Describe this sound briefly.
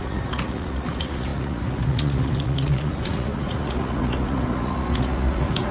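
A person chewing food close to the microphone, with faint wet mouth clicks and smacks.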